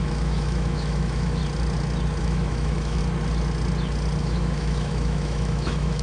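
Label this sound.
hum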